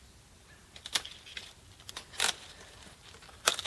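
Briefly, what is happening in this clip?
Hand pruning shears snipping through a winter squash's stem on the vine.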